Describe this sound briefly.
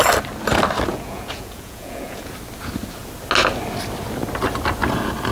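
Small metal brake pad hardware clips clinking, rattling and scraping as they are handled, taken out of their plastic bag and box, and pushed onto a rear caliper bracket.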